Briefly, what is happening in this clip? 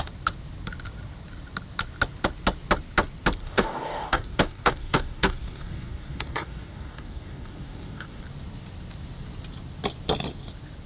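Metal spoon tapping the shell of a fresh sea urchin to crack it open.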